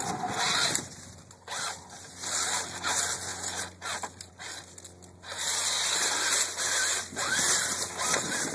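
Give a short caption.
Radio-controlled rock crawler climbing a boulder: its motor and drivetrain running in irregular bursts with short pauses, tires scraping on rock and crunching dry leaves.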